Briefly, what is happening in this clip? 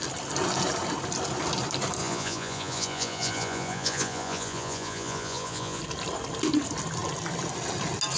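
Mutton curry frying in ghee in an aluminium pressure-cooker pot, sizzling and bubbling while a steel ladle stirs it, scraping and knocking against the pot now and then.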